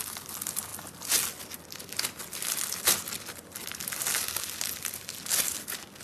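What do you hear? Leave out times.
Foam-bead slime (floam) squeezed and pressed by hand, a dense crackle of tiny foam beads.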